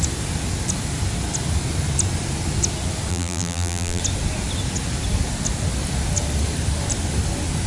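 Wind rumbling on the microphone in open grassland, with a thin, high call repeating evenly about every two-thirds of a second.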